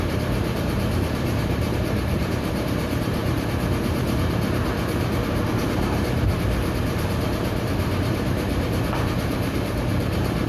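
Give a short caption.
Steady low mechanical hum under an even hiss, holding constant throughout, with a single faint knock late on.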